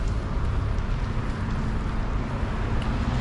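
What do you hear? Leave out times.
City street traffic on a wet road.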